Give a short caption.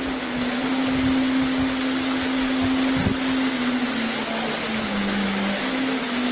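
Water splashing and sloshing as Asian elephants bathe and play in a pool, over a steady low hum that shifts in pitch a few times.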